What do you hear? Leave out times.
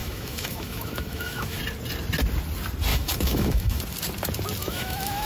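A steel shovel blade wedged at the base of a banana pup strikes and pries into the roots and soil.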